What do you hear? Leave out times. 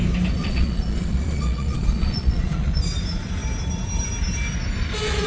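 Freight cars of a slow-rolling manifest train passing, a steady rumble of steel wheels on rail with clicks over the joints.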